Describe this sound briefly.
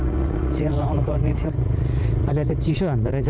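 Motorcycle engine running steadily while riding.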